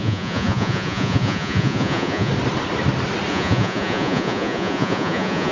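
Freight train wagons rolling through the level crossing, a loud steady rumble with repeated low thuds from the wheels crossing the rail joints.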